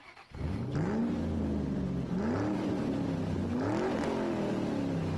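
A car engine accelerating hard, starting about half a second in, its pitch climbing, dropping back and climbing again four times.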